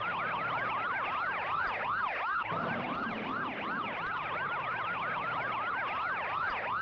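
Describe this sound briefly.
Siren in a fast yelp.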